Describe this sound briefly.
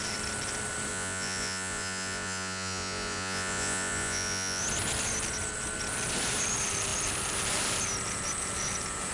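RC model aircraft's motor and propeller running steadily, heard from the aircraft's onboard camera, with wind rushing over the microphone. The whine stays at one pitch.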